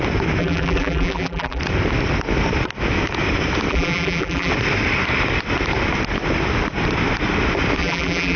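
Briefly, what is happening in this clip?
Thunderstorm rain and gusting wind on the microphone, a loud steady rush.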